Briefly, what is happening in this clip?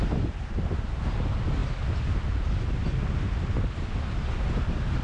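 Wind buffeting the microphone over water rushing and splashing along the hull of a sailboat under way through choppy water, a loud, steady noise.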